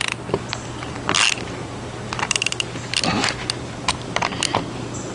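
Small ratchet clicking in short back-and-forth strokes as it runs the bolts of a battery terminal clamp down onto the cable, with scattered metal clicks and taps, including a quick run of clicks about two and a half seconds in.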